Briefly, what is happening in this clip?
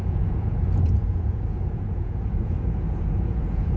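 Steady road and engine rumble heard from inside a car cruising on a motorway.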